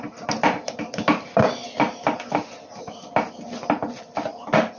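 Hands kneading and pressing a lump of wheat-flour dough on a stainless steel plate: soft, irregular knocks, about two or three a second.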